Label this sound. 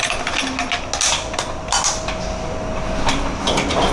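door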